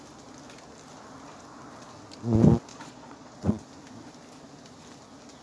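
Steady hum of a giant honeybee colony clustered on its open comb. Two short, loud, low-pitched sounds break in about two and a half seconds in, the second shorter and about a second after the first.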